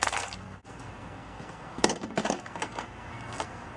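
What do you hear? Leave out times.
Things being handled in a plastic storage tote.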